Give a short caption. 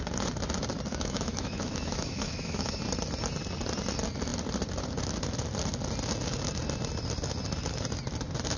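Fireworks barrage: many shells bursting in close succession, running together into a continuous loud rumble with crackling.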